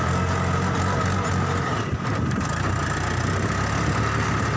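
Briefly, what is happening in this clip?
Remote-control toy construction vehicle running.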